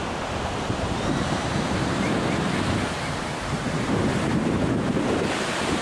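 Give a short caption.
Surf breaking on a sandy beach, mixed with wind buffeting the microphone in an uneven low rumble.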